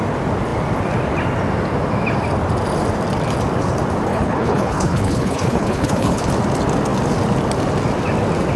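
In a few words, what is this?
street ambience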